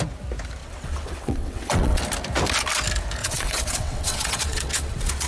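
A heavy thud about two seconds in, with a string of sharp clicks and rattles before and after it.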